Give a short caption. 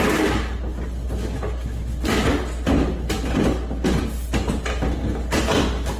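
Sheet-metal stainless chimney cover of a Cosmo wall-mount range hood being slid and fitted by hand: irregular knocks, clatters and scraping of the thin metal sections, over a steady low hum.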